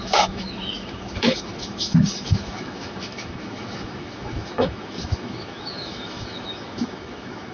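A few short clicks and knocks as hands handle a cardboard frame with a roller on a metal rod, four in the first five seconds, the loudest just after the start. Faint high chirps near the end.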